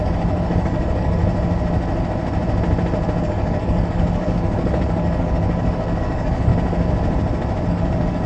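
Helicopter engine and rotor noise heard from aboard the aircraft: a steady drone with a constant low hum and higher whining tones.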